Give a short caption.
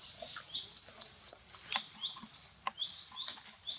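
High-pitched animal calls.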